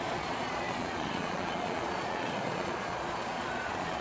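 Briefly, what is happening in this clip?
Indian Railways passenger train of LHB coaches passing close by at speed.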